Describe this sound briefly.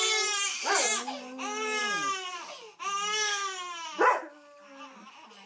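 Old English Sheepdog howling along with a crying baby.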